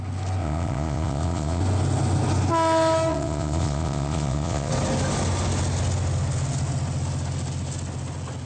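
Diesel locomotive engine running with a steady low drone, and one short horn blast about two and a half seconds in. The sound fades in at the start and fades down near the end.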